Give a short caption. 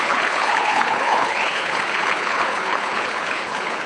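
Audience applauding and cheering a performer onto the stage, with a few shouts rising above the clapping.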